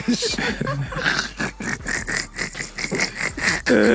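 Men laughing hard together in short irregular bursts, with a held shout of a voice near the end.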